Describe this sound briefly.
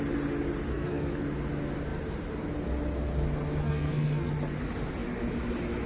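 Electric motor and propeller of a 3D-printed RC model plane in flight, a steady distant drone with a thin high whine over it.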